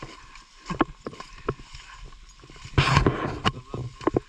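Footsteps of people walking on a rough trail: irregular knocks and crunches, with a longer, louder scuff about two and a half seconds in.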